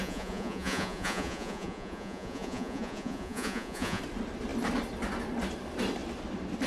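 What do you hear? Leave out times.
Freight train cars rolling by on steel rails: a steady low rumble with an irregular clickety-clack of wheels over the rail joints.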